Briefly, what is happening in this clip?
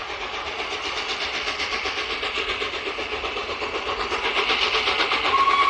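Peppercorn A1 Pacific steam locomotive 60163 Tornado working hard with its train.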